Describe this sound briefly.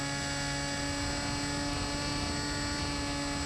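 RC flying wing's motor and propeller, heard through the onboard camera in flight: a steady whine at nearly constant throttle over wind rush.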